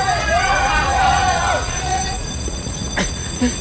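An electric fire alarm bell ringing steadily, under people's voices in drawn-out, pitch-bending calls for the first two seconds. A sharp click comes about three seconds in.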